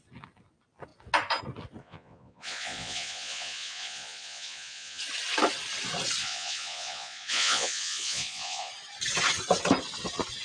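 Kitchen tap running for about six seconds, its flow growing stronger partway through. Short knocks and clatter of dishes come before and after it.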